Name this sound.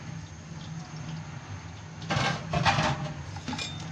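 pot stirring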